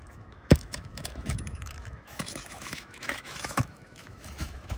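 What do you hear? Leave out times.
Steel flat pry bar worked under three-tab asphalt shingles to break their seal and pry at the roofing nails: irregular scraping with sharp metal clicks and knocks.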